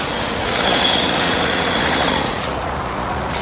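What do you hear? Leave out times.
Stihl MS 193 T top-handle chainsaw's small two-stroke engine idling steadily between cuts.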